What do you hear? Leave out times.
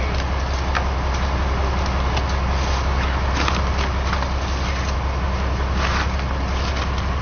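A boat engine running steadily with a constant low drone, with scattered clicks and rattles of fish and crushed ice being handled.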